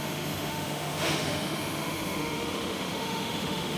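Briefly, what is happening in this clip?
Hydraulic power unit of a two-ram can baler running.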